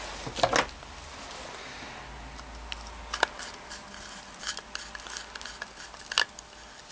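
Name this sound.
screwdriver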